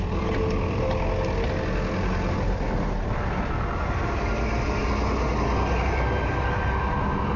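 Heavy trucks running close alongside, their engine and tyre noise mixed with a steady rumble of wind on the microphone.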